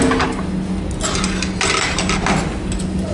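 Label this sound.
dishes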